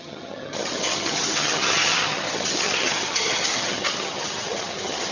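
Rapid clatter of airsoft guns firing and BBs striking surfaces, starting suddenly about half a second in and going on as a dense patter of clicks.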